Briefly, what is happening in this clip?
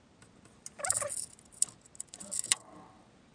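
Small handling noises of wire ends and small metal connector parts being worked by hand.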